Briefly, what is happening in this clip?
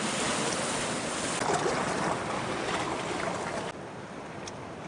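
Waves of a rough Black Sea washing against the pier and shore, with wind buffeting the microphone.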